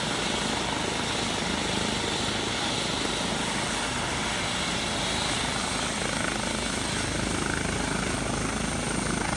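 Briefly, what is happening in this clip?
Eurocopter EC135 helicopter running on the ground, rotors turning, with a steady turbine whine over the rotor noise.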